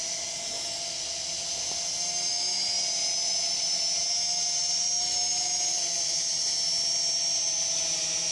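DWI X35 mini quadcopter in flight, its small motors and propellers giving a steady high whine that wavers slightly in pitch as it manoeuvres.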